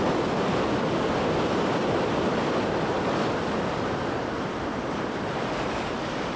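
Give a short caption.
Sea waves washing in a steady rush that swells and eases slowly.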